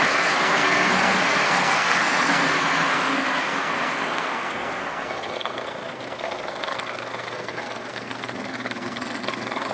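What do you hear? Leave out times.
O gauge model freight trains rolling on three-rail track: a steady rumble and clatter of metal wheels on rail.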